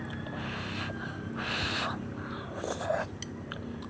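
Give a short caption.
A person eating noodles with chopsticks.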